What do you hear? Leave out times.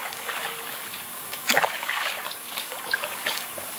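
Water sloshing and splashing in a river.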